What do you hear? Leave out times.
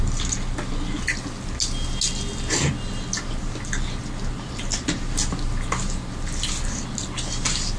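Close, wet eating sounds of hands squeezing and mixing rice with curry on plates, with chewing and lip smacks: a scattered run of small sticky clicks and ticks over a faint steady low hum.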